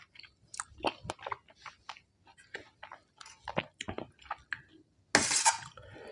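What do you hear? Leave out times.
A person chewing food with wet smacking and crunching, in many small irregular clicks.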